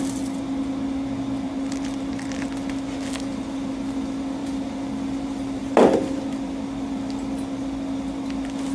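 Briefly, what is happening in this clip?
Light clinks and scraping of steel pieces being handled.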